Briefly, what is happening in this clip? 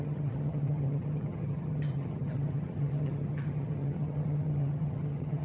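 Steady low rumble of glassworks machinery and ventilation, even throughout.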